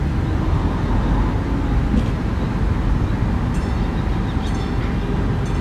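Steady low outdoor rumble, with faint short high-pitched chirps three or four times in the second half.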